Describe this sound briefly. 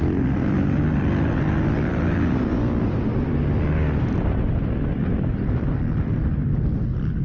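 Motocross bike engine running hard under race throttle, heard from the rider's helmet, its note rising and falling through the gears.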